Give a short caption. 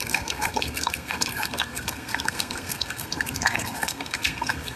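A Boston Terrier puppy eating a raw beef and vegetable dinner from a stainless steel bowl. Wet chewing, smacking and licking, with many small irregular clicks.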